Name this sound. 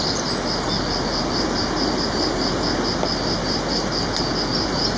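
insect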